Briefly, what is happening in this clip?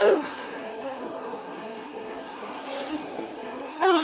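A woman's effort grunts during barbell hip-thrust reps.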